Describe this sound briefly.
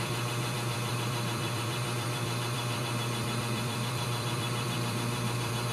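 Steady low hum with an even hiss, unchanging throughout: background room noise with no distinct event.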